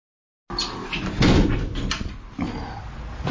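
Dead silence at first, then a metal-framed glass door being pushed open and passed through: clunks of the handle and latch and a few knocks over steady background noise, the loudest knock about a second in.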